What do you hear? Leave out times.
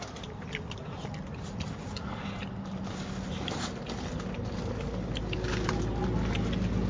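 Wooden chopsticks clicking and scraping against plastic food containers during a meal, scattered light clicks.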